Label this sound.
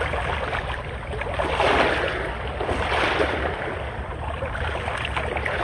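water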